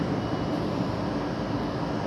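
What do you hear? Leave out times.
R32 subway train running along elevated track, a steady rumble of wheels on rail and traction motors heard from inside the front car.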